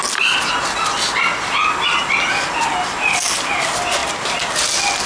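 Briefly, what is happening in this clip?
Small birds chirping in short, repeated chirps, with a few sharp clicks.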